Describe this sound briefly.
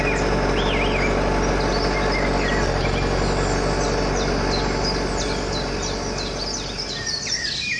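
Steady mechanical hum from the drive of a home-made miniature JCB backhoe as it loads gravel.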